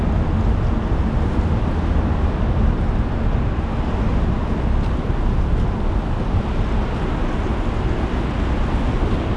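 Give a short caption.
Car driving on a wet road, heard from inside the cabin: a steady low road rumble with tyre hiss.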